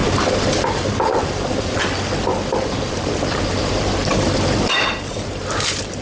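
Kitchen work sounds: a steady sizzle of frying under scattered clinks and knocks of utensils and pans, with one sharp clatter about four and a half seconds in.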